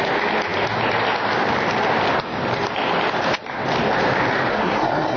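Audience applauding, a dense patter of clapping, which dips briefly twice, near the middle.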